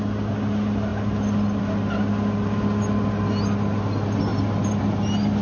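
Caterpillar bulldozer's diesel engine running steadily with a low hum while the blade pushes a load of earth.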